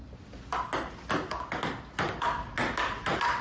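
Table tennis rally: the ball clicking off the paddles and bouncing on the table in a quick, even patter of sharp clicks, often in close pairs, about four a second, starting just under half a second in.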